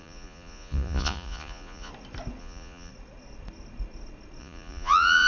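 Steady night-time cricket chirping. About half a second in comes a heavy thud, and near the end a short high call that rises and falls in pitch.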